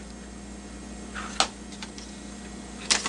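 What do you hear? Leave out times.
Light plastic clicks and taps from handling an LED halo ring, its wiring and a small infrared remote.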